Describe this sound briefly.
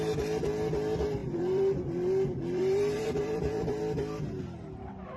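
A drift car's engine revving high and held there, its pitch wavering up and down, with tyres squealing as the car slides.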